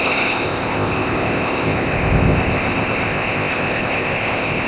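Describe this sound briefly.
Heavy hurricane-driven storm surf: waves breaking and foam washing up the beach in a loud, steady rush.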